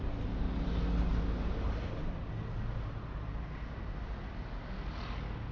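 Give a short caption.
Road traffic passing close by: engines rumbling over a steady street hum.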